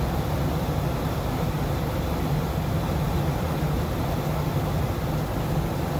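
Steady low rumble of engine and airflow noise inside the cabin of a Boeing 737-800 on final approach, heard from a window seat near the wing.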